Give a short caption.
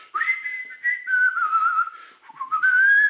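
Polyphonic whistling: a man whistles an improvised tune in two notes at once, two parallel pitches moving together in short stepped phrases.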